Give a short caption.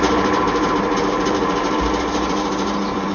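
Benchtop drill press running, its twist bit boring through a plywood fence, slowly growing quieter.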